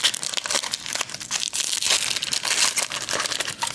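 Foil wrapper of a 2007 Razor Poker trading-card pack crinkling steadily as it is handled and pulled open by hand.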